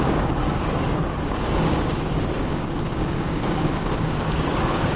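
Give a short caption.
Heavy rain falling on a car's roof and windshield, heard from inside the cabin as a loud, steady hiss.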